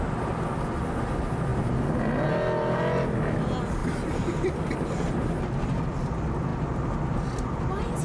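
Steady road and engine noise heard inside the cabin of a moving car. About two seconds in, a brief pitched sound lasts about a second.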